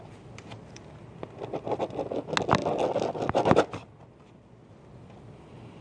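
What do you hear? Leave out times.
Pen scratching and scraping across a paper form laid on a cardboard box as a large signature is scrawled.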